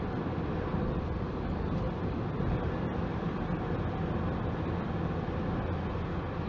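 Steady road noise inside a moving car's cabin: tyre and engine noise at highway speed.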